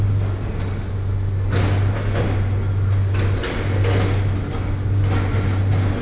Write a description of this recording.
Dismantle the building, traffic sound, Binaural recordings, Sony PCM D100+ Soundman OKM II